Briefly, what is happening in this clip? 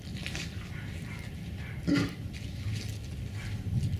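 A Tibetan mastiff puppy gnawing a birch log, its teeth scraping and clicking on the bark.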